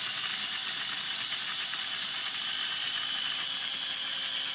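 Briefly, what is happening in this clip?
Small food processor motor running steadily with a high whine while its blade purees whole chipotle peppers in adobo sauce.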